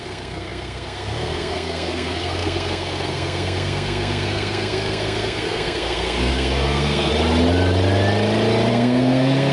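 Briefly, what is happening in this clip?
Honda Accord's K24 2.4-litre four-cylinder pulling away and driving at low speed, breathing through a homemade intake with a K&N filter and the intake resonator removed.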